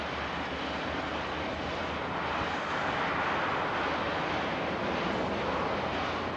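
Diesel lorry engine running steadily with a low hum, under a broad rushing noise that swells a little about two and a half to three and a half seconds in.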